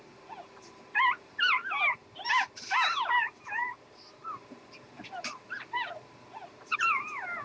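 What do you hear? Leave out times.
Newborn puppies squeaking and whimpering.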